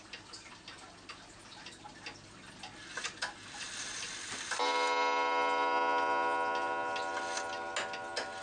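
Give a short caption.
Vintage carved wooden striking wall clock: faint pendulum ticking, a few small clicks.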